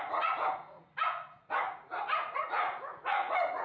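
Lhasa Apso puppies barking, high yaps coming in quick runs with short breaks about a second in and again half a second later.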